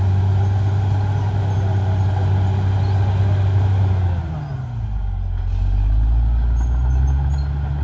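Caterpillar D6R XL bulldozer's diesel engine running steadily at high revs. About halfway through it drops sharply in pitch, then settles at a lower, steady speed.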